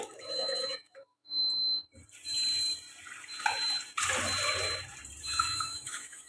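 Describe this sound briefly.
Tap water running and splashing in a stainless steel pot as it is rinsed at the kitchen sink, in several gushes with short breaks between them.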